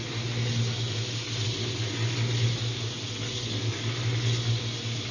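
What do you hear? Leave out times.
A small concrete mixer running with soybean seed tumbling in its drum as the seed is coated with inoculant and growth-regulator mix: a steady motor hum under a dense hiss of moving seed.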